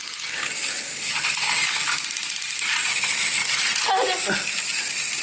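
Battery-powered Thomas toy train whirring on plastic track, with a steady clatter of small clicks as it and the child's hands push through loose water beads.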